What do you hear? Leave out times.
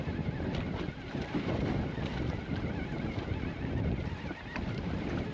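Wind gusting on the microphone over choppy sea, with small waves lapping and splashing around a small open boat. No engine is running.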